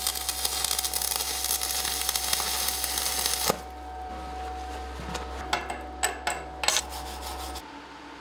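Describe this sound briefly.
Stick (MMA) welding with an RR12 rutile electrode on steel.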